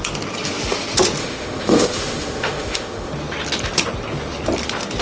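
Eating at a table: a fork clicking against the foil-wrapped burrito and chewing, a few short clicks with the sharpest about two seconds in.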